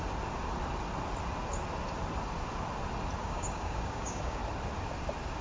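Steady outdoor background rumble and hiss, with about five faint, very high, short bird calls scattered through it.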